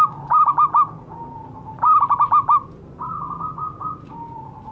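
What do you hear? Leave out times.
Zebra dove (perkutut) cooing.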